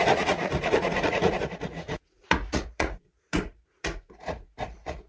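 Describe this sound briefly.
Thin-bladed hand saw cutting into softwood 2x6 stock in quick, steady back-and-forth strokes: sawing the sides of a pocket that will hold the chair seat.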